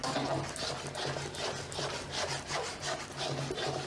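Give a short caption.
Metal spoon scraping and stirring a thick milk-and-milk-powder mixture in a metal kadai, an irregular run of rasping strokes against the pan, with a few sharper scrapes. The mixture is being kept moving so it does not stick to the bottom as it cooks down to mawa.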